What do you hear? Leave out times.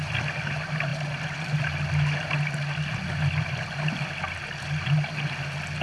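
Boat engine running steadily under way, with water rushing and splashing in the wake.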